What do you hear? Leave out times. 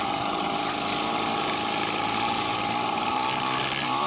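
Dirt bike engines running and revving, the engine note rising and falling again and again as the throttle is worked.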